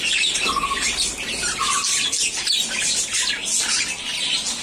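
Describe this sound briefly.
Budgerigars chattering: a dense, fast warble of high chirps and sharp squawks, the chatter of a budgie pair mating.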